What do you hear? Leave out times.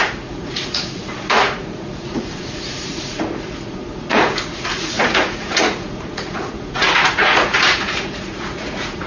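Irregular knocks and clatters of household things being handled and set down during cleaning, like drawers and cupboard doors shutting; about a dozen.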